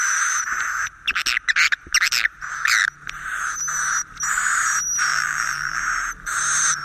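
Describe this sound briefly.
Swiftlet roosting-call track (suara inap).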